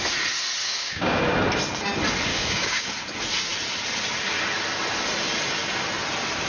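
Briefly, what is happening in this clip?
CNC fiber laser cutting head cutting sheet metal: a steady hiss from the assist-gas jet blowing through the cut.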